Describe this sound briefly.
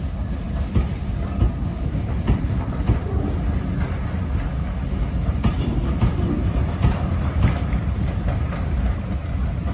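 Passenger coaches rolling past close by, their wheels clattering and knocking over the rails in an irregular rhythm.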